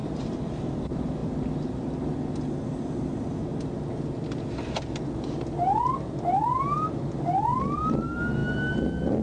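Police car siren giving short rising whoops over the patrol car's steady road and engine noise: two quick chirps from about five and a half seconds in, then a longer one that sweeps up and holds for nearly two seconds, and another starting near the end. The siren is signalling the motorcyclist ahead to pull over.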